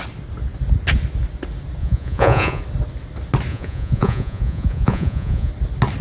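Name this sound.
impacts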